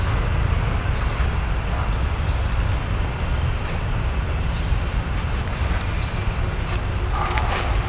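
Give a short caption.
Forest insects calling.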